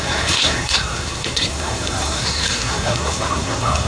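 Metal spoon clicking and scraping against a blue crab's shell while picking out the meat, with two sharp clicks in the first second and lighter ticks after. Faint wavering calls sound in the background during the second half.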